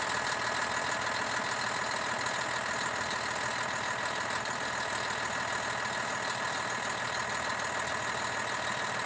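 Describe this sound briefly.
2006 Detroit Diesel Series 60 12.7-litre inline-six turbodiesel idling steadily, heard up close with the hood open.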